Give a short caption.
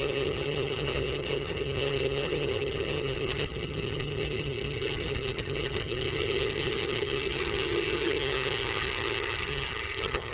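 Wind rush and knobby mountain-bike tyre hum picked up by a camera mounted on the front fork while riding. It is loud and steady.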